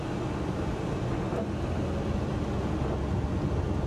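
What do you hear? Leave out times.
Steady engine and tyre noise heard inside a car driving on a rain-wet road, with a low rumble and a faint steady hum.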